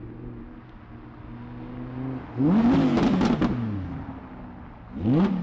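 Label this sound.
car engine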